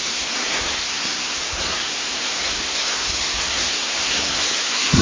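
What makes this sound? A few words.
water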